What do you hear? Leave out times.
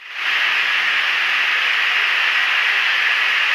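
Heavy rain pouring down, a steady hiss.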